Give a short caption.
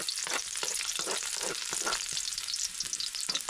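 Garlic frying in hot cooking oil in a pan, a steady sizzle with many irregular crackling pops.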